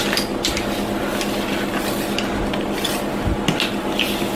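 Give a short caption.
Scattered light clicks and taps of paint brushes and paint tubes being handled and set down on a work table, over a steady low hum.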